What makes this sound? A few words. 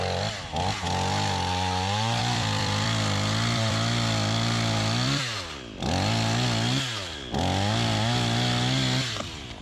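chainsaw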